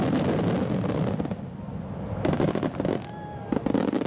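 Fireworks display: a dense barrage of aerial shells bursting and crackling, loudest at the start, then easing off before another cluster of sharp bangs about two and a half seconds in and a rapid run of cracks near the end.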